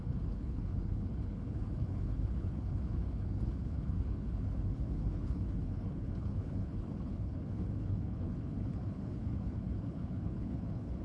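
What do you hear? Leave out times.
Cabin noise inside a Southwest Boeing 737-700 on final approach: a steady rush of airflow and the CFM56 engines.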